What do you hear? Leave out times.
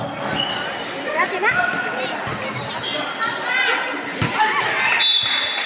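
Basketball bouncing on a hard court floor, with sneakers squeaking and crowd voices echoing around a large covered gym. A couple of the bounces stand out as sharp thumps late in the stretch.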